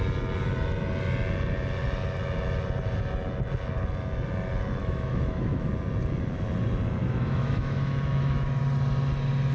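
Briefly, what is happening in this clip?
Paramotor engine running with its propeller, its pitch shifting as the throttle changes.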